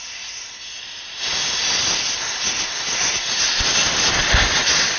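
Compressed-air blow gun hissing as it blows excess oil through a shotgun's receiver. The hiss is lighter at first, then goes to full force about one and a half seconds in, and stops abruptly at the end.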